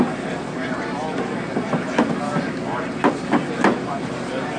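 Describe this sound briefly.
Sharp clicks and knocks over a background murmur of crowd voices.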